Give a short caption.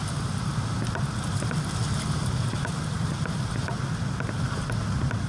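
Steady rush of surf washing over beach rocks.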